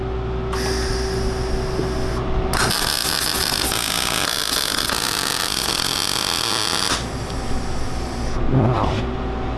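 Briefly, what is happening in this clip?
MIG welder laying plug welds in steel mini bike frame tubing.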